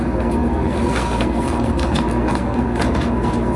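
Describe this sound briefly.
Pages of a paper book being turned and leafed through: a run of short papery crackles and rustles over a faint steady hum.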